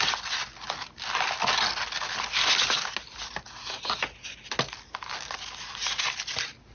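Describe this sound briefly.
Paper scraps rustling, sliding and crinkling as they are handled and leafed through in a kraft-paper box, in uneven bursts with short pauses.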